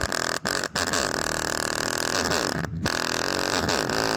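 Small full-range speaker driver from an Omaker M4, overdriven by an amplifier at full volume, blaring bass-heavy audio as a harsh, distorted buzz with sliding pitches and a few brief dropouts. The driver is being pushed past its limit: its voice coil is overheating and taking damage.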